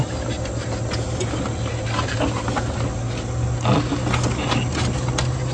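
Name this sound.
machine hum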